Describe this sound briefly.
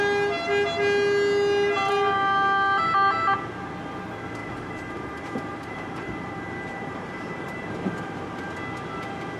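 Several ambulance two-tone sirens sounding together in a convoy, each stepping back and forth between two fixed notes so that the pitches overlap.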